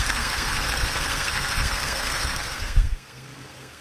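Small peristaltic pump running close up: a quiet, steady whirring hiss with a fast, fine ticking, with a few soft handling knocks. A sharper knock about three seconds in, after which the sound drops away to a faint background.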